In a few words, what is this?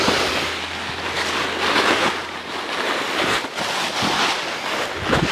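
footsteps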